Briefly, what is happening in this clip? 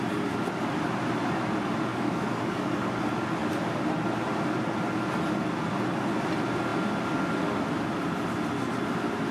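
Steady kitchen ventilation noise with a faint high whine, and a handful of sharp knocks from a cleaver on a wooden cutting board.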